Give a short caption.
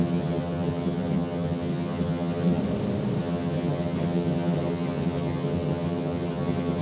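Steady cabin drone of a small high-wing, strut-braced propeller aeroplane's engine and propeller in flight, heard from inside the cabin. It is an even, loud hum with a strong low note and a faint thin high whine above it.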